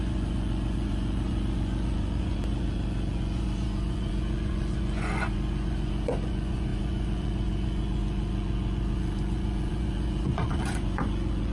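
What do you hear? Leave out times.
Steady low machine hum throughout. Over it, a few sharp wooden knocks and a brief scrape as a homemade wooden table saw fence is handled and slid along the saw table.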